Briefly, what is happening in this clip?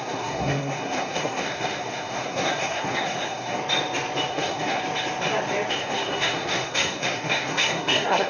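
Shielded metal arc (stick) welding on a steel pipe: the arc's steady sizzling crackle, turning sharper and more irregular.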